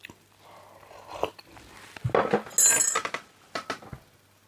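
Tableware being handled on a wooden table: a ceramic mug set down among plates, with scattered knocks, clinks and rustling that are loudest about two to three seconds in.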